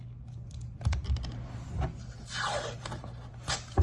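Blue painter's tape being pulled and torn off the roll and pressed on, with small rustles and clicks of handling, a rasping tear about two and a half seconds in, and a loud thump near the end.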